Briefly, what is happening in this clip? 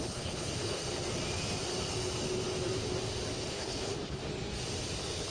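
Class 08 diesel shunter's engine running steadily as the locomotive shunts slowly in the yard, with a steady hiss over it.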